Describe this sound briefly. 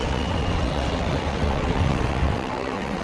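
Steady outdoor background noise, mostly the low rumble of road traffic.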